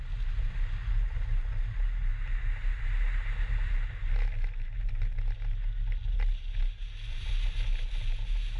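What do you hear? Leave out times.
A BMW 320 rally car driving fast on a snow-covered track, heard through a camera microphone mounted outside the car. Wind buffets the microphone with a heavy, steady low rumble, mixed with engine and tyre noise.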